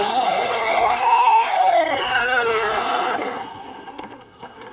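Police car siren wailing: one slow rise in pitch, then a long fall that winds down and stops about two and a half seconds in, over vehicle noise.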